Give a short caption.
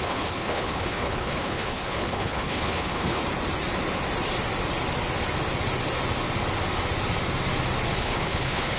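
Fast floodwater rushing around bridge piers, a steady, even rush of noise.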